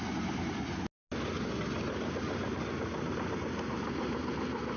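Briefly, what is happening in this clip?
Diesel engine of a Shantui crawler bulldozer running steadily while pushing sand.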